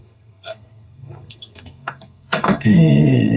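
Scattered computer mouse and keyboard clicks over a faint low hum. About two and a half seconds in, a much louder sound with a sliding pitch lasts about a second.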